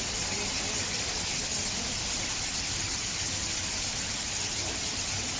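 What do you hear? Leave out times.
Steady background hiss with a low hum, and faint indistinct voices now and then.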